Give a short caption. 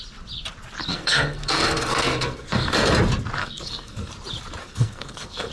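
Knocks and scraping as a makeshift panel door of a goat pen is shifted and dragged aside. There is a handful of sharp clatters.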